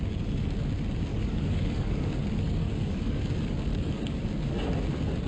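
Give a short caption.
Steady road and engine noise of a car driving on a wet highway in heavy rain, heard from inside the cabin through a dashcam.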